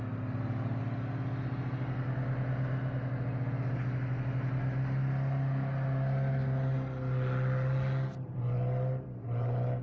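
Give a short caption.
Diesel 4x4 engine running hard under load as it pulls against another 4x4 on a tow strap, a steady pulsing drone.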